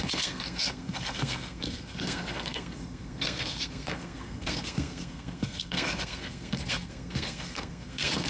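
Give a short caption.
Fleece strips rustling and scraping over a cutting mat as hands weave and pull a square knot tight.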